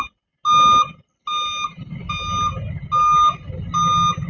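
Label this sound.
reversing alarm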